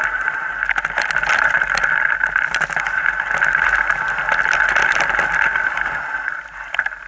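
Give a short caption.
Mountain bike riding over a rough dirt track, heard from a camera mounted on the bike or rider: a steady rush of wind and tyre noise with frequent small knocks and rattles from the bumps.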